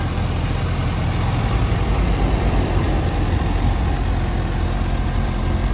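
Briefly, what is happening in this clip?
Suzuki GSX-S750's inline-four engine idling steadily.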